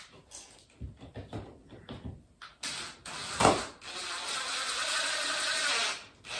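Cordless drill driving a screw: a few short clicks and bursts, a sharp knock about three and a half seconds in, then a steady run of about two seconds.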